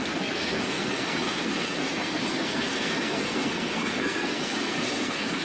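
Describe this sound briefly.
Freight train of tank cars rolling past, a steady rumble of steel wheels on rail with clicking as the wheels cross the rail joints.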